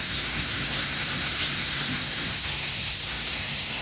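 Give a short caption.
Food sizzling in a frying pan, a steady hiss.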